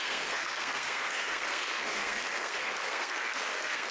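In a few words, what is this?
applause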